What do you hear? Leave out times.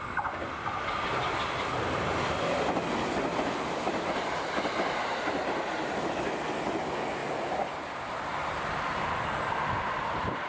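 JR Kyushu 787-series electric express train passing close by at speed, its wheels running loud and steady on the rails.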